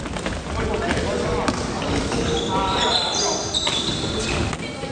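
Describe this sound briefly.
A basketball bouncing on a wooden gym floor during a game, with sneakers squeaking in short high-pitched chirps and players calling out. All of it echoes around a large gym hall.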